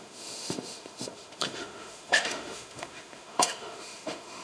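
A few scattered knocks and clicks from an aluminium stepladder being handled, over faint room noise.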